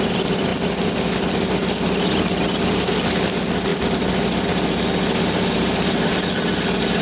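A fishing boat's engine running steadily at idle, a constant low hum with a little rattle.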